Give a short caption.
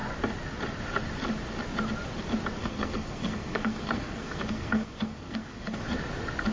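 Kitchen knife chopping fresh herbs on a wooden cutting board.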